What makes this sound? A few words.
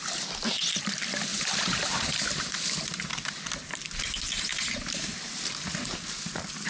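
fly line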